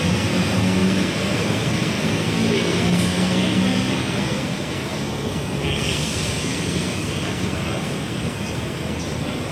Cl., Bogotá, Colombia - ParkWay Bogotá
Una tarde de Sábado en Semana santa del 2022 en el ParkWay Bogotá - Registrado con Zoom H3-VR / Binaural